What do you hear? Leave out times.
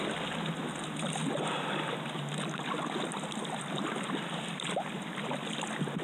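Kayak paddle strokes in calm sea water: the blade dipping in and pulling through, with splashing and dripping off the paddle.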